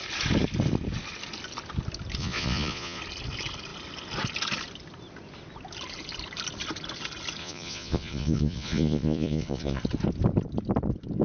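Water pouring and splashing out of a plastic bottle fish trap into a plastic bucket of water, in uneven spurts that grow heavier and deeper in the last few seconds.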